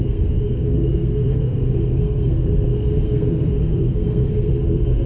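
ATR 72-500's Pratt & Whitney PW127 turboprop engine and propeller droning steadily, heard from inside the passenger cabin, with a faint steady high whine above the low drone.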